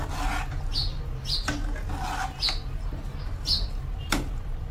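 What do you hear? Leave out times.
Silicone spatula stirring and tossing macaroni and vegetables in a nonstick frying pan.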